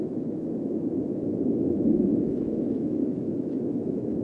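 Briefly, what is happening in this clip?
Distant jet roar from four Blue Angels F/A-18 Super Hornets flying past in close formation.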